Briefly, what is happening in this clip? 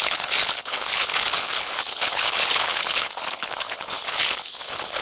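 Electric arc welding a steel patch plate onto a cracked truck chassis rail: the arc makes a steady crackling hiss with spatter.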